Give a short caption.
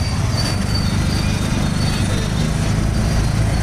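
Auto-rickshaw running through city traffic, heard from inside the open cab: a steady low engine and road rumble with the noise of surrounding motorbikes and cars.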